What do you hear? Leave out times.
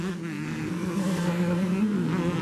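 Several youth dirt bike engines revving hard as they race past, pitch climbing and dropping again and again with throttle and gear changes.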